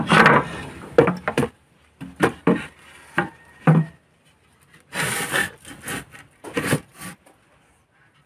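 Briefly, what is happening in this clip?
Wooden planks being slid and dragged across the rim of a metal basin and against each other, in a run of irregular scrapes with a few short knocks.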